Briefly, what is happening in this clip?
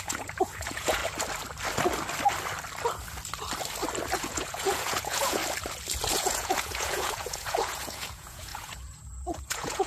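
Hands sloshing and splashing through shallow muddy water while groping along the bottom for fish, in uneven bursts of plops and swishes.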